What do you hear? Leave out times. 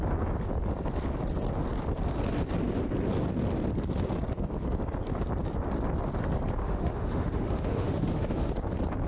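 Steady, heavy wind buffeting a GoPro Hero 9's microphone as a Pace RC295 mountain bike descends at speed. Underneath are the tyres rolling and the bike rattling over stony singletrack, with frequent small knocks.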